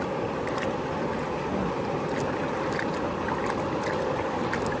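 Shallow river water running steadily over stones, with small sharp splashes and drips scattered through it as a fish is moved about by hand under the surface.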